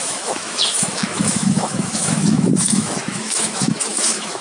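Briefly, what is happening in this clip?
Garden ambience: small birds chirping in short, scattered calls.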